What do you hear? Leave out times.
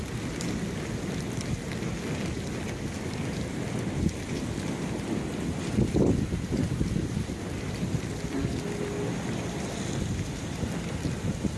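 Steady hiss of rain falling on wet ground and water.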